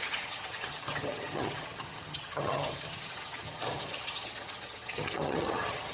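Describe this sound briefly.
Batter-coated ripe plantain slices sizzling as they deep-fry in hot coconut oil, with scattered sharp taps and scrapes as a slotted turner flips them against the nonstick pan.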